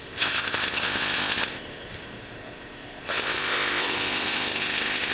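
Two loud bursts of hissing, rushing noise: a first one of a little over a second, then after a pause a longer one of about two and a half seconds.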